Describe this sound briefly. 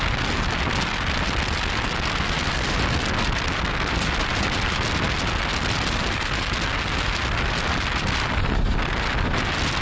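Wind buffeting the microphone of a moving car, a steady rush over a low rumble, with a few brief louder gusts.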